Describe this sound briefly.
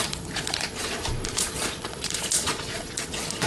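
Homemade slime squeezed and kneaded by hand, giving a dense, irregular run of wet clicks, pops and crackles, with the plastic sheet under it crinkling as the slime is pressed into it.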